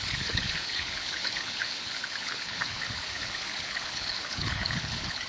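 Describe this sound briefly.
A thin stream of water trickling from a hose nozzle into a plastic measuring container.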